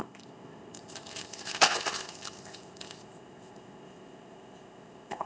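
Trading cards being handled: a light click near the start, a short loud rustle about two seconds in, then a few soft clicks near the end.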